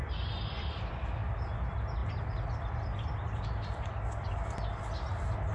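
Birds chirping in short calls, one held briefly about half a second in, over a steady low rumble.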